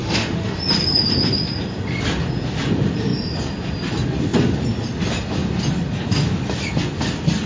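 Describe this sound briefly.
Open-top steel freight wagons running alongside at close range: a continuous rolling rumble of steel wheels on rail with irregular rattling clicks and clanks.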